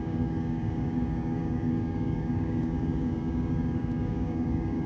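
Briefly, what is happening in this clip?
Jet airliner's turbofan engines running at steady power while climbing after takeoff, heard inside the cabin over the wing: a steady rush with a low hum and several steady tones.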